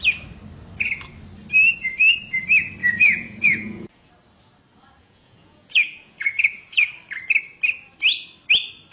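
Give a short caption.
Male greater green leafbird (cucak ijo) singing: quick runs of short, sharp, downward-slurred whistled notes.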